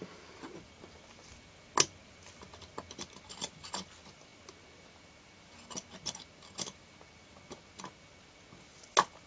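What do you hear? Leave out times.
Scattered small clicks and taps of metal lens parts being handled and fitted together.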